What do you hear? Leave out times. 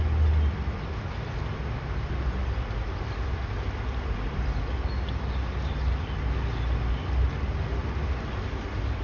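Steady rush of flowing river water, with a low rumble underneath.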